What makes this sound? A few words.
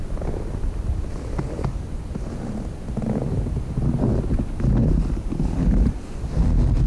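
wind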